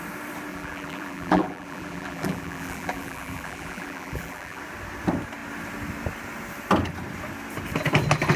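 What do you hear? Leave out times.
JCB 3CX backhoe loader's diesel engine running under load with a steady hum as the backhoe digs.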